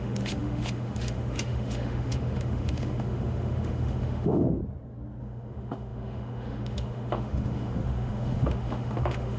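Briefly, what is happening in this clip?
Light, irregular clicks and ticks of a small screwdriver and fingers working tiny screws in a drone's plastic camera gimbal housing, over a steady low hum.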